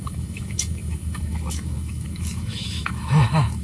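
People eating softshell turtle meat with their fingers: quiet chewing, sucking and small mouth clicks over a steady low hum. About three seconds in comes a sharp click and a short slurp, followed by two brief low mouth sounds.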